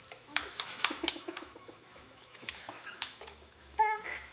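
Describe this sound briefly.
A toddler chewing banana.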